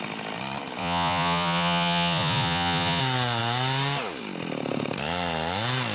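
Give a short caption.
Stihl two-stroke chainsaw cutting into a tree trunk to fell it: the saw idles steadily.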